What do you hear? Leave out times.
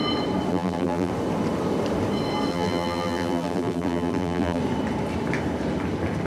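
West Midlands Metro tram running past on street track, a steady rolling rumble.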